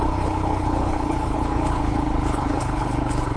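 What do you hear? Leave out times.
Royal Enfield Himalayan motorcycle engine running steadily while riding off-road.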